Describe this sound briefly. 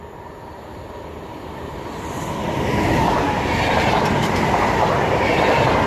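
VR electric multiple unit passing at speed without stopping.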